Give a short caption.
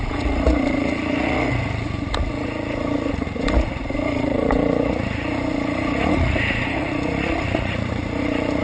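Dirt bike engine being ridden hard, revving up and easing off over and over as the rider works the throttle along a trail. A few sharp knocks come from the bike over bumps.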